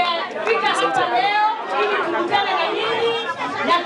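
Speech only: a voice talking without a break.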